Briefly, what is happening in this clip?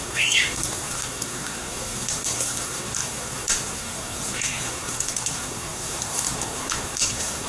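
A cockatiel pecking at a millet spray and cracking the seeds in its beak.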